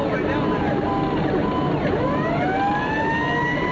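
Fire squad truck's Federal PowerCall siren wailing. Its pitch sinks through the first half, then about halfway it winds back up in a long steady rise. Over the first two seconds a second steady tone cuts in and out.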